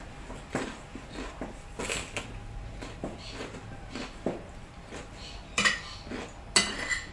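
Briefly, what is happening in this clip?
A metal fork clinking and scraping against a ceramic dinner plate while fish is picked apart: a series of separate light clinks and scrapes.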